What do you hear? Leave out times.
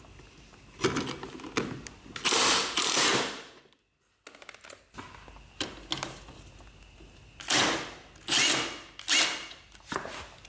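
Makita DTW281 cordless impact wrench, freshly fitted with a new rotor, run on a scooter's axle nut.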